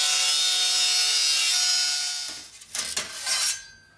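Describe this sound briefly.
Runs of hand-hammer blows on thin steel plate, each strike ringing briefly, as the plate is shaped over a wooden stump and a steel ball stake. Three stretches of a loud, steady hissing power tool working the steel come between the runs of blows.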